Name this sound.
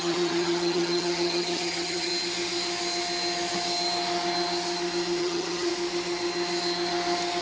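thickness planer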